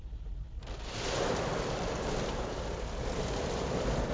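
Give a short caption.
Low steady rumble of a car cabin in traffic.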